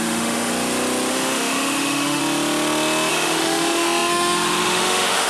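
Ford 460 big-block V8 running a pull on an engine dyno, its pitch climbing slowly and steadily as the revs rise. This is a test pull to check the air-fuel ratio after the front carburetor bowl's metering needle was opened one jet size.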